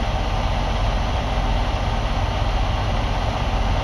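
Steady low engine rumble under an even fan hiss inside a truck's sleeper cab: an idling engine with the cab's climate fan running.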